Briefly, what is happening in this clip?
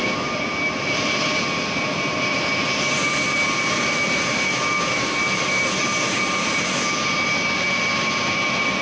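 Ammonia refrigeration compressor running steadily: a constant mechanical drone with a steady high whine over it.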